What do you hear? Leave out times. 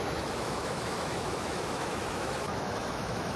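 Muddy floodwater rushing and churning fast over a sandy earthen bank: a loud, steady rush of water.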